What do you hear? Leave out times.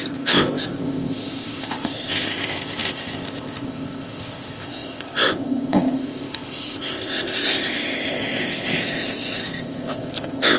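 Router plane cutting across the bottom of a shallow hand-cut dado in a board: a soft scraping as the blade severs the wood fibres and pops the waste off in chips.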